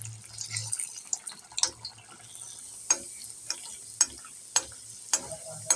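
Chana dal puri deep-frying in a kadhai of hot oil: a steady sizzle with sharp crackling pops that come about every half second from about one and a half seconds in.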